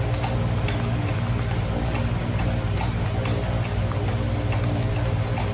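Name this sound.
hum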